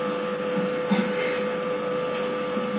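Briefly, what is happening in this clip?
A steady electrical-sounding hum with a constant tone and an even hiss, opening with a sharp click.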